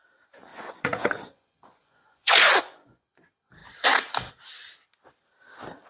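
Adhesive tape being pulled off the roll and torn off in several short, noisy bursts, the loudest near the middle; the strips hold a freshly bonded van window in place while the adhesive dries.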